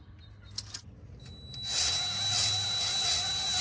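Cordless drill spinning a spring-loaded stone cylinder hone in a cylinder bore of a Jeep 4.0 straight-six block. It starts about two seconds in and then runs steadily, with a couple of clicks about a second in.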